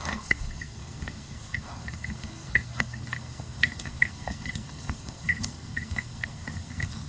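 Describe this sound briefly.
Plastic spoon stirring soap in a drinking glass of liquid: a quiet run of short, irregular clicks as the spoon taps the glass, with a few louder knocks.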